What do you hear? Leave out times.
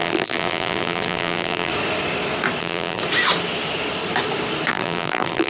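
Wooden table legs fitted with metal folding brackets being handled and set down on a wooden table frame: about a dozen irregular clacks and knocks.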